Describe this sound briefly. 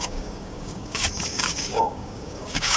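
Sheets of drawing paper being handled and leafed through: repeated rustling and sliding strokes.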